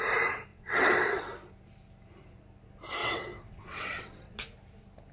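A man breathing heavily close to the microphone: two loud breaths in quick succession, then two softer ones a few seconds later, with one short sharp click near the end.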